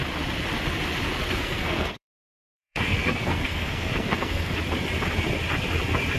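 Steady rush of wind over the microphone with road noise from a moving vehicle. The sound drops to dead silence for under a second about two seconds in, then resumes.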